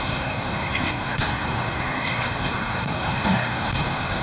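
A volleyball struck by players' hands three times in a rally: sharp slaps about one and a half seconds in, at about three seconds and just before four seconds, the first the loudest.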